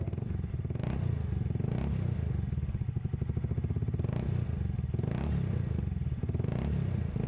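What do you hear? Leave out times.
A Yamaha Mio Soulty scooter's single-cylinder four-stroke engine running through a Chicken Pipe V5 aftermarket exhaust with no silencer, very loud.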